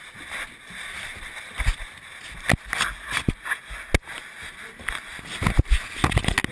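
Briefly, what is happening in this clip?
Knocks and clicks from a GoPro camera clipped to a German shepherd's collar as the dog moves: a few separate knocks.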